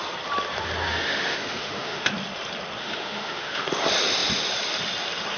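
Low, steady rushing background noise with no clear source, and one light tick about two seconds in.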